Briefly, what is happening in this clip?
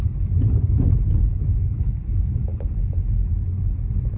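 Car driving on a dirt and gravel road: a steady low rumble of tyres and suspension on the rough surface.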